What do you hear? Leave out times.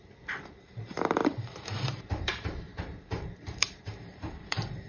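A paper sticker being peeled off its backing.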